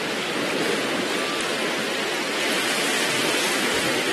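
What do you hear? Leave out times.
Ocean surf washing onto a tropical beach.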